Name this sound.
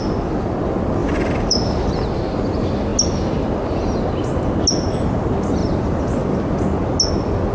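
towhee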